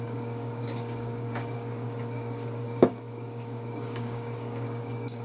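Steady low electrical hum, with a few faint clicks of a metal spoon scooping pasta sauce from a glass jar onto scallop shells, and one sharp tap about three seconds in.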